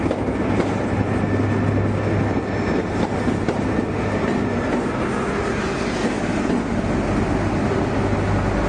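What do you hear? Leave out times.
Class 43 HST power cars with Paxman Valenta diesel engines hauling the train slowly past on light power, not worked hard: a steady low engine hum with a faint high whine above it, and the wheels clicking over rail joints.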